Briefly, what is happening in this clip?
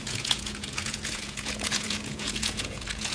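Tissue paper rustling and crinkling as gloved hands fold and crease it around a package.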